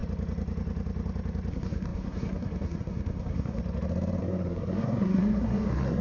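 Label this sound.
UTV engine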